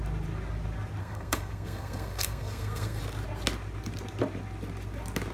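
A small knife slitting packing tape on a cardboard parcel, with scattered sharp clicks and scrapes as the blade and hands work the box. A steady low hum runs underneath.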